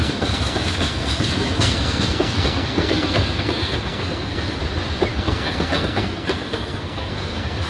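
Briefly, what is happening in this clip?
Providence and Worcester freight train of tank cars rolling past: a steady rumble and clickety-clack of wheels over the rail joints.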